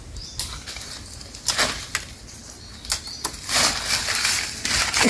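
Fresh leaves rustling as they are picked and handled, in scattered bursts at first that grow busier in the second half, with the loudest rustle near the end.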